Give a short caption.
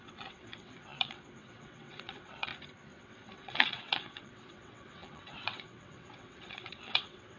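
Copper refrigerant tubing being wound by hand around a PVC pipe former, giving irregular sharp clicks and taps at uneven intervals.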